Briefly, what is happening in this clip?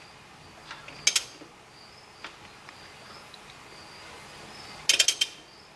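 Ratchet wrench on the Toyota 22RE's crankshaft pulley bolt, turning the engine over by hand toward top dead centre.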